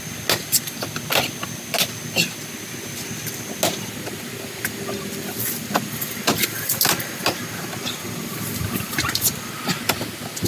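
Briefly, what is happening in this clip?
Irregular sharp clicks and knocks of vinyl post-wrap panels being handled and fitted around a porch post.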